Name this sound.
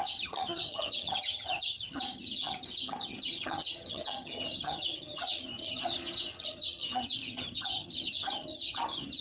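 chicken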